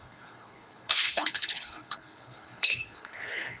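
Short clicks and light knocks of a tahini jar and its plastic screw lid being handled: a cluster about a second in, then a few single clicks.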